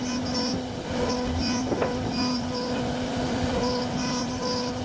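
CNC wood-carving router running steadily while carving wood: a constant machine hum with a higher cutting hiss that comes and goes.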